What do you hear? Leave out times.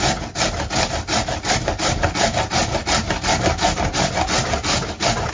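Carrot being grated by hand on a metal grater: quick, repeated rasping strokes.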